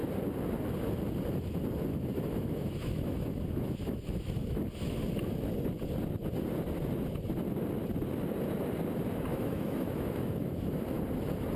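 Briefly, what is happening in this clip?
Strong wind buffeting the microphone of a camera mounted aboard a heeling sailboat, a loud, steady rush, mixed with the wash of the hull driving through choppy water.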